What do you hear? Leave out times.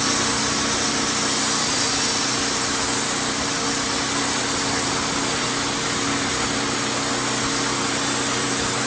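Wood-Mizer LT28 portable bandsaw mill's engine running steadily.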